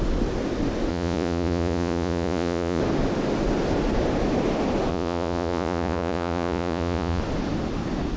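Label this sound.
ocean waves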